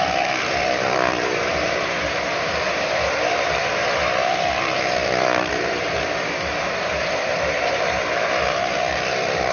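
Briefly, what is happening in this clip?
Motorcycle engine running hard as it circles the wall of a well-of-death drum, its pitch rising and falling over and over above a steady, dense din.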